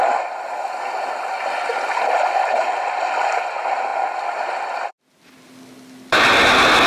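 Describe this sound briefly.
Water sloshing and gurgling, uneven and continuous.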